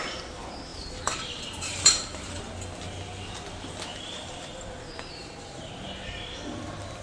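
Wire whisk scraping and clinking against a stainless steel bowl as water is stirred into dry gram flour, with a few sharp metal clinks, the loudest about one and a half seconds in.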